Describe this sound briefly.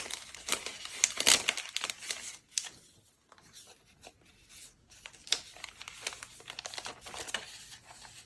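Clear plastic sticker packet crinkling and rustling as stickers are pulled out and leafed through by hand, in irregular bursts with short pauses.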